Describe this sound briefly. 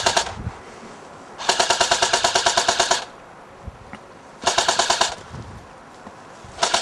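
Airsoft automatic electric guns firing in short full-auto bursts of rapid, evenly spaced shots.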